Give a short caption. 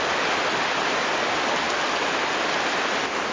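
Rushing water of a muddy river swollen by flood after days of rain, a steady loud rush. Its level and tone change abruptly several times.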